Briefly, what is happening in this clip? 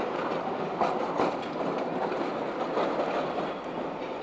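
Alstom Citadis low-floor tram running past close by and taking a curve, its wheels clicking over rail joints and points.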